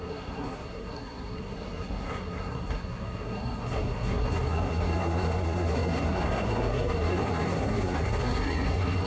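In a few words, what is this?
diesel locomotive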